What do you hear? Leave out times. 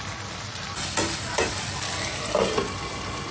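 Chopped tomatoes sizzling in hot oil in a frying pan.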